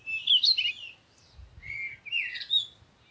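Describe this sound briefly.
Small songbirds chirping and twittering in quick, short, high calls.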